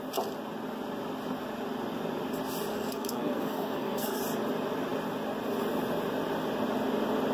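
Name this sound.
room noise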